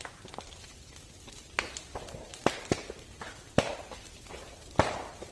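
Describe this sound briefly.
Brush fire crackling through dry vegetation.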